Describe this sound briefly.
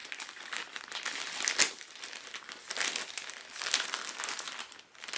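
Plastic parcel packaging, a poly mailer bag and the plastic bag inside it, crinkling and rustling as it is opened and handled.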